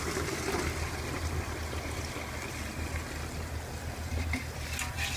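Thick, foamy liquid soap pouring from a metal pot through a steel mesh strainer into a plastic bucket, a faint steady trickle. A single sharp click about four and a half seconds in.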